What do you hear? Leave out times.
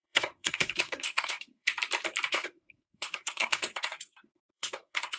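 Typing on a computer keyboard.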